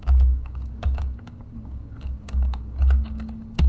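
Computer keyboard typing: a run of separate, irregular keystrokes, with one louder click near the end.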